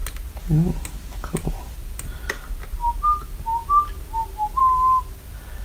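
A person whistling a short tune of about seven notes, the last one held a little longer. A few scattered sharp clicks come before it.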